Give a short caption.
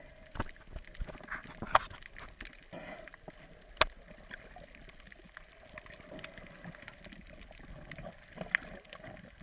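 Muffled underwater sound as heard through a GoPro's waterproof housing: water gurgling and sloshing against the case.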